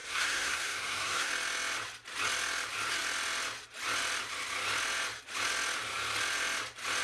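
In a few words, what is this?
quilting machine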